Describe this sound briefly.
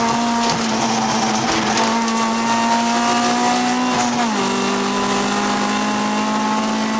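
Honda CRX race car's B20 VTEC four-cylinder engine, heard from inside the cabin. It is held at steady revs on the grid.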